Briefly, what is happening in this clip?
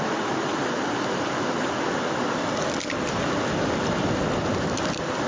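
Dry twigs catching in a small folding twig stove: a steady crackling rush.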